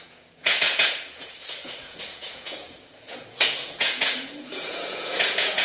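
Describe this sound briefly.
Airsoft guns firing several short bursts of rapid automatic fire, the shots snapping and echoing inside a small wooden room.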